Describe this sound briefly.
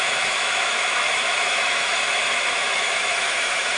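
Handheld craft heat gun for embossing running steadily, its fan blowing hot air to melt embossing powder on a stamped card.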